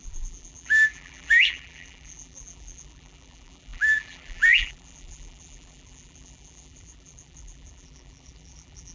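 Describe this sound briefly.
Insects trilling steadily at one high pitch.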